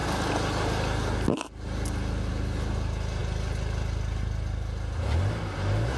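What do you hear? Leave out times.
Mitsubishi 4M41 3.2-litre four-cylinder turbodiesel idling steadily.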